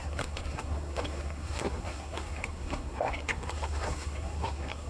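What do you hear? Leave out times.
Close-miked chewing and crunching of a mouthful of fresh yardlong beans and raw beef, with many sharp crunches and wet mouth clicks.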